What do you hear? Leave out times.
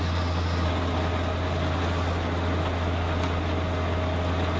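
New Holland T6050 tractor's diesel engine running steadily under load while pulling a Kuhn FBP 3135 baler-wrapper as it picks up grass, with a constant low hum.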